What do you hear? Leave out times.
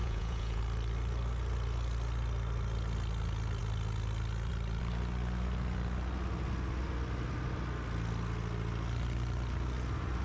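Mahindra Arjun 605 DI tractor's four-cylinder diesel engine running steadily under heavy load, hauling a soil-laden trolley.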